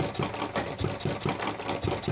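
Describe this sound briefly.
Scale-model Little York hit-and-miss gas engine, spark-ignited with twin cast-iron flywheels, running. It makes a rapid, regular clatter of sharp clicks and knocks that goes on steadily.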